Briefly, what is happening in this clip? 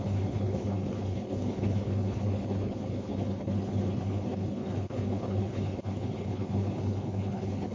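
Daewoo DWD-FT1013 front-loading washing machine running in its spin program with a steady low hum.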